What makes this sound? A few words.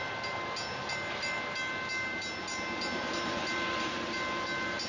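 train horn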